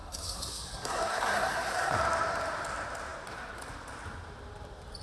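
Basketball game sounds on a hardwood gym floor: a swell of players' shouting builds about a second in and fades after a couple of seconds, with the ball thudding on the floor in the middle of it.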